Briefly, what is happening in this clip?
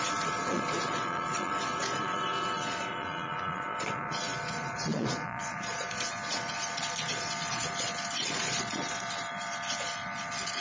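A steady buzzing hum made of several held high tones, with soft paper rustles and handling sounds as the folded panels of a handmade paper greeting card are opened and adjusted.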